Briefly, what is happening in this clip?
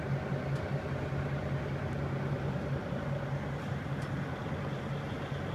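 2011 Kenworth T660 semi truck's diesel engine idling steadily.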